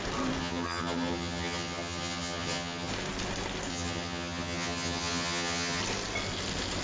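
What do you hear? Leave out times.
Zucchini roti patties frying in butter and olive oil in a cast iron pan: a steady sizzle and crackle.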